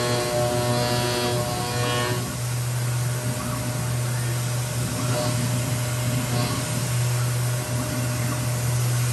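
CNC-converted Grizzly G0704 benchtop mill running its belt-driven spindle and end-milling a metal part, with a steady low hum throughout. For the first two and a half seconds the cut rings with several steady pitched tones, then the sound turns noisier and more even as the tool lifts clear and the machine moves on.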